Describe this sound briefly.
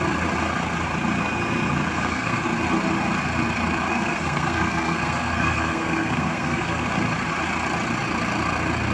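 Helicopter running on the ground with its rotor turning: a steady engine drone with a thin, high, constant turbine whine.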